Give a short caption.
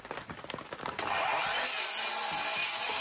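Wooden boards handled and knocked against the saw table.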